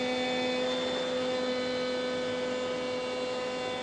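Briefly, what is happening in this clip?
Router in a Trend router table running steadily while a hardwood strip is fed past a 60-degree chamfer bit: a steady machine whine made of several fixed tones over a hiss.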